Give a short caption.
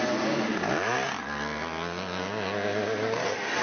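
Motocross motorcycle engines revving hard through a dirt corner, their pitch rising and falling with the throttle.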